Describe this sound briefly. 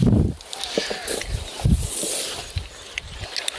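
Handling a lead shotline weight on a pebble beach.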